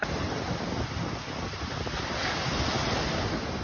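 Ocean surf breaking and washing ashore, with wind rumbling on the microphone. It starts abruptly a fraction of a second in and then runs steadily.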